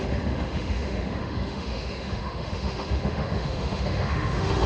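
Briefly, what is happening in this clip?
Freight train of tank cars passing close at speed: a steady rumble with wheels clicking over the rail joints.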